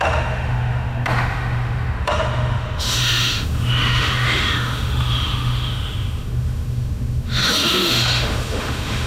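Clock-like ticks about once a second for the first three seconds, then a man's heavy breathing and snorts as he lies awake in bed, with a loud breath about eight seconds in and another near the end, over a low steady hum.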